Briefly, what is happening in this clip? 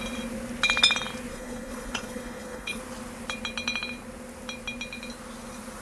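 Glass bottles and jars hanging from a tree's branches clinking against one another in irregular, ringing chinks.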